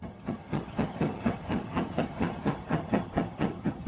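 Steam locomotive working under steam, its exhaust chuffing in a steady, even beat of about four chuffs a second. The sound fades in at the start.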